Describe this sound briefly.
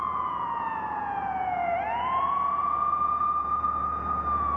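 Police car siren wailing.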